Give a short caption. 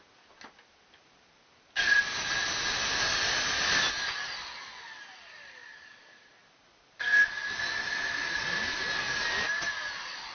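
Handheld electric power tool working wood in two runs, each with a steady high whine.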